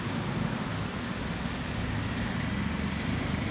Urban soundscape in the morning of the pontevedra neighborhood in the city of Bogota, where you can hear the sound of the wind and traffic, where you can hear the sounds of cars and motorcycles.
You can also hear the sound of street vendors and some voices of passersby.